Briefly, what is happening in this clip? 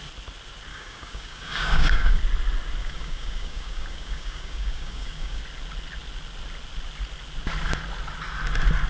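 Wind buffeting a kayak-mounted action camera's microphone, with water sloshing at the hull.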